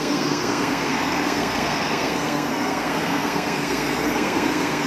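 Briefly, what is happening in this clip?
Diesel engines of heavy earthmoving machinery, a bulldozer and dump truck, running steadily.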